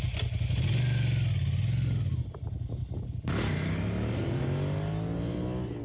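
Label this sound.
motorcycle engine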